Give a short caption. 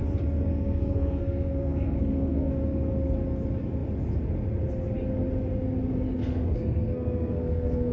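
Inside a Class 195 CAF Civity diesel multiple unit on the move: a steady low rumble from the running gear and underfloor engine, with an engine-and-gearbox whine that slowly falls in pitch.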